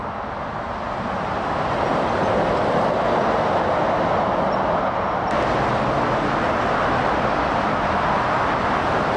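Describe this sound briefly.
Motorway traffic: lorries and cars going by with a steady rush of tyre and engine noise.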